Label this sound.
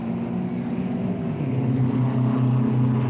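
race car engine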